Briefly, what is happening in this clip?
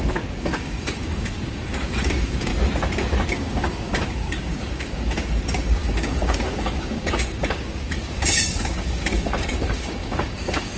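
Freight train of tank cars rolling slowly past, steel wheels knocking over the rail joints over a steady low rumble.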